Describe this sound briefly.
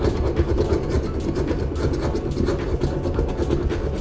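Scratch-off lottery ticket being scratched: rapid, continuous scraping strokes across the card's coating.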